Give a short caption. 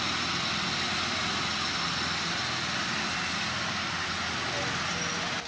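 Ride-on miniature railway locomotive hauling passengers along the track, with a continuous mechanical running and clatter.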